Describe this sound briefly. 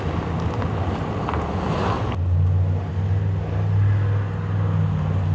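Snow shovelling and street noise: a shovel scraping slush with traffic passing.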